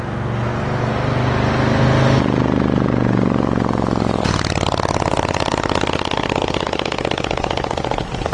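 A 2019 Harley-Davidson Road King's Milwaukee-Eight V-twin, fitted with Vance & Hines true dual headers and 4.5-inch Titan mufflers, riding past. The engine note grows louder as it approaches. About halfway through it changes to a rapid pulsing exhaust sound as the rider closes the throttle and decelerates past, then fades away.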